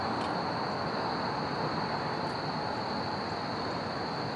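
Steady outdoor background noise at a constant level, with a thin, high-pitched tone running through it and a faint click about two-thirds of half a second in.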